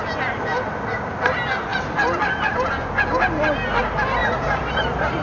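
A large flock of geese honking, many calls overlapping in a continuous chorus.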